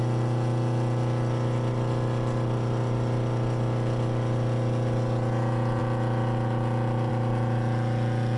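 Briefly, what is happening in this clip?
V8 diesel engine of an old semi tractor pulling steadily down the road, heard from inside the cab: a loud, even drone.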